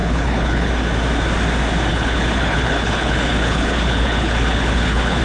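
Steady low hum with a faint high whine from a Shonan Monorail suspended car standing still, its onboard equipment running, heard inside the driver's cab.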